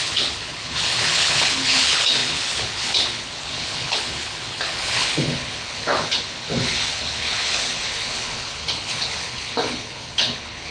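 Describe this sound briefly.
Onion-and-spice masala sizzling in mustard oil in a steel wok as it is fried down, stirred with a spatula that scrapes and clicks against the pan.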